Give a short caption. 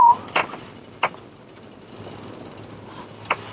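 Ice fishing rod and reel being worked at the hole: light mechanical clicking and ratcheting with a few sharp clicks.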